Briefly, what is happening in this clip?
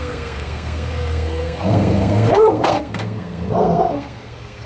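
Sausages and flatbread sizzling on a charcoal grill, a soft steady hiss.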